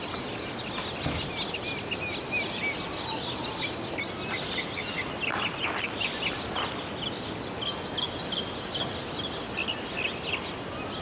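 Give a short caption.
A small flock of backyard hens clucking softly as they forage, over a steady run of short, high bird chirps and outdoor background noise.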